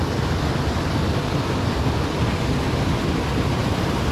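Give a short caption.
Water gushing out of a hole in an old dam and pouring down its sloping face onto rock, heard from right inside the falling spray.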